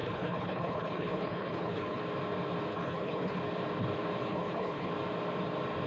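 Steady mechanical hum with a faint held tone, like a fan or appliance running, and two soft knocks about three and a half and five and a half seconds in.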